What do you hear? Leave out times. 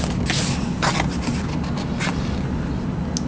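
Pages of a glossy photobook being turned and smoothed by hand: irregular soft paper swishes and rustles over a steady low hum.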